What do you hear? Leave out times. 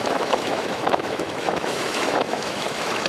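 Wind buffeting the microphone over choppy sea water: a steady rushing noise with scattered short ticks.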